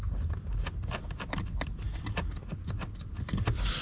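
Light, irregular metal clicks and taps of nuts being fitted by hand onto the studs of the steering-shaft bearing plate at the firewall, over a steady low hum.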